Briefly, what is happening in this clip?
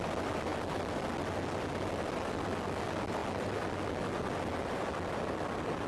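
Wind rushing over the microphone, mixed with tyre and road noise, as an E-Mobo DuoTork electric kick scooter rides fast under power: a steady rushing noise with no distinct motor note.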